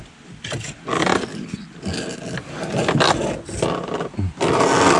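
Plastic instrument-cluster trim surround of a Mercedes dashboard being lifted out and handled: irregular plastic rubbing and scraping, with a sharp click about three seconds in and a longer scrape near the end.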